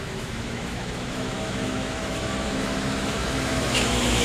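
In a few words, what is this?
vehicle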